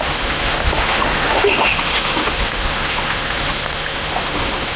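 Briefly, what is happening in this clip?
Outdoor waterside ambience.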